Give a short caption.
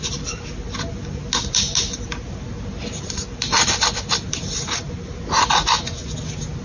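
Unboxing handling noise: light clicks, taps and rustles from a plastic plug charger and a cardboard box tray on a wooden table as the USB cable is lifted out.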